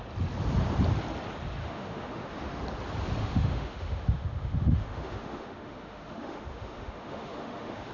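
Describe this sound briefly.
Gentle sea surf washing steadily on the shore, with wind buffeting the microphone in short low rumbles.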